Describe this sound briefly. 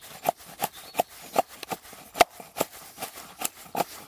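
Axe chopping into a split wooden plank to hew it flat.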